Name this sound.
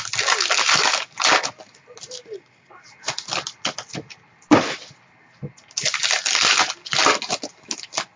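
card pack wrapper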